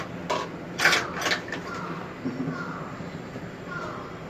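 A silicone spatula stirring caramel in a metal pot, with a few knocks and scrapes against the pot, the loudest about a second in.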